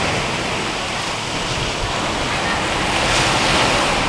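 Sea surf washing onto the shore with wind buffeting the microphone, a steady rushing hiss that swells at the start and again about three and a half seconds in.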